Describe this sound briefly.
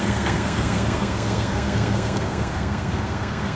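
1966 Ford Mustang's 200 cubic-inch straight-six idling steadily, a low even hum.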